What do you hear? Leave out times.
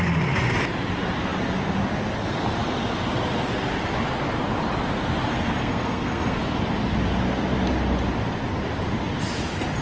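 Diesel city bus engine pulling away, its note building and shifting.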